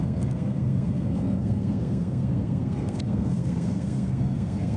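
Steady low rumble of an open refrigerated display case's fans and air curtain, blowing close to the microphone.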